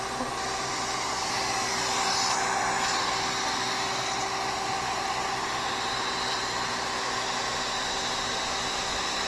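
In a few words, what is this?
vacuum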